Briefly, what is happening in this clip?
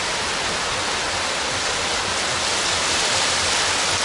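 Steady, unbroken wash of sea surf on a beach.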